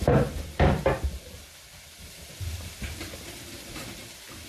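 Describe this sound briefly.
Turkey mince sizzling quietly in a frying pan.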